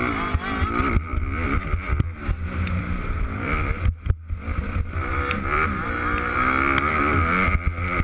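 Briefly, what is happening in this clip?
Dirt bike engine at race pace, heard from the rider's own bike: the engine note rises and falls repeatedly as it is revved and shifted. There are a few brief drops in the sound.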